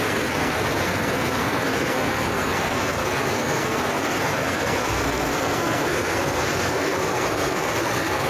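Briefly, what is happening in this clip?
Fast-flowing floodwater rushing down a town street: a steady, unbroken rush of water.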